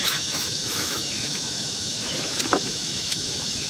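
A few short slurps and sucks as snail meat is sucked out of the shells, over a steady high-pitched chorus of insects.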